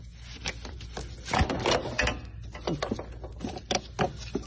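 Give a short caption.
A wrench clicking and knocking against metal while fitted to the 19 mm hard-line fuel fitting on a high pressure fuel pump: a run of irregular sharp clicks.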